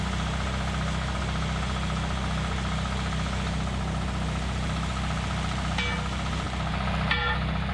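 Engine-driven welder idling steadily. About five and a half seconds in come two ringing metallic clanks, a little over a second apart, as the steel truck wheels are handled and knock together.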